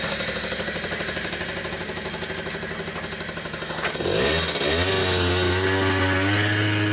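Piaggio Quartz scooter's small two-stroke engine idling with a fast, even beat, just after a cold-weather start following long storage. About four seconds in, the throttle opens and the engine revs up, rising in pitch and getting louder. It holds at the higher revs and eases off slightly near the end.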